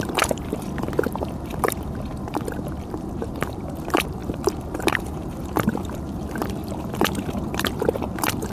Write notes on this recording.
The river Seine makes small waves in a hole on the river bank.